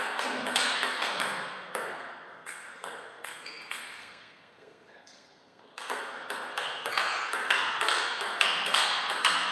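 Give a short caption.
Table tennis rallies: the ball clicking in quick, even succession as it bounces on the table and is struck by the paddles.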